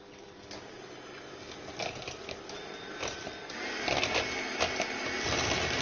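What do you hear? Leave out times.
Electric hand mixer with twin beaters whipping egg yolk and powdered sugar until frothy.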